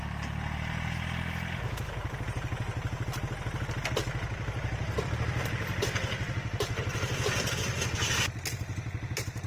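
Yanmar compact tractor's diesel engine running while it drives a rotary tiller; about two seconds in its steady note turns into a fast, even chugging pulse. Sharp clicks and knocks come now and then over the engine.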